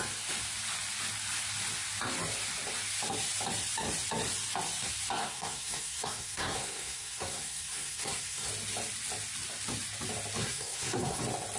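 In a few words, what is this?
wok stirring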